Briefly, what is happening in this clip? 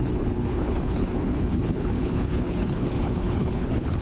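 Yamaha EX Sport WaveRunner's three-cylinder four-stroke 1049cc TR-1 engine and jet pump running at speed, under heavy wind noise on the microphone and rushing water.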